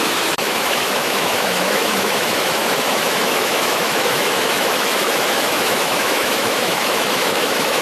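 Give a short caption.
A shallow stream of water running steadily over rock, with an even rushing sound that barely changes.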